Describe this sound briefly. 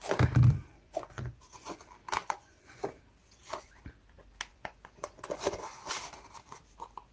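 Paper and card being handled while assembling a paper box.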